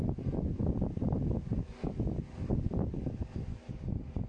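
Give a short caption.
Steady low rumbling air noise buffeting the phone's microphone.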